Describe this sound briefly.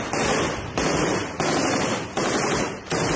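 Sustained automatic gunfire: long, nearly continuous machine-gun bursts broken by many short pauses.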